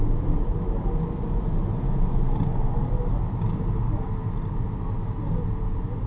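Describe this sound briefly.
Road and tyre rumble heard inside the cabin of a moving Tesla electric car, a steady low noise with no engine note.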